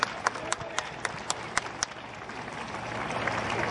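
Football supporters clapping in a steady rhythm, about four sharp claps a second, over general applause and crowd voices; the rhythmic claps stop a little over one and a half seconds in while the looser applause goes on.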